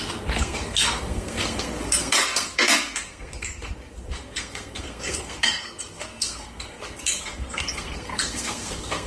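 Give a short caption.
Metal spoons and chopsticks clinking and scraping against bowls during a meal: a string of sharp, irregular clinks, several close together, some louder than others.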